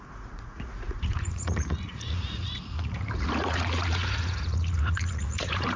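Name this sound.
kayak paddle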